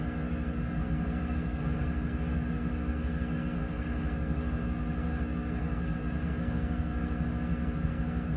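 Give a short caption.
Reflow equipment running with a steady hum made of several fixed tones over a low rumble.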